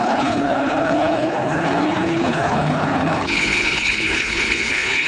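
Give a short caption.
Several autocross Super Buggy engines racing together, heard from trackside, their notes overlapping and rising and falling as the buggies accelerate, shift and lift for corners.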